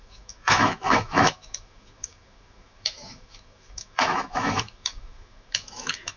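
Metal-bladed paint scraper dragged over acrylic paint on paper: scratchy scraping strokes in two short runs, about half a second in and again about four seconds in.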